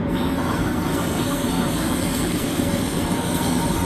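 Airbrush spraying paint, a steady hiss that starts about a third of a second in and keeps going, over a steady low rumble.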